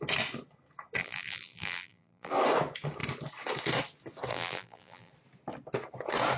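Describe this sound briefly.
Hockey card packs being torn open and their wrappers crinkled, with a cardboard mega box being opened and cards handled.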